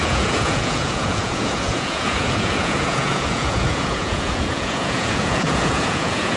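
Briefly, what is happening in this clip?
Sea surf washing in steadily, with wind blowing on the microphone: an even rushing noise that rises and falls a little.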